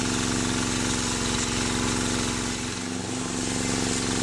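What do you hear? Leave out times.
Homemade table circular saw running steadily while its blade rips a waru (sea hibiscus) log lengthwise, a continuous motor drone under the hiss of the cut.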